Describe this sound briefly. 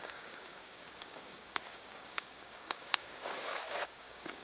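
Small stick-and-tinder fire crackling, with scattered sharp pops as the tinder bundle catches.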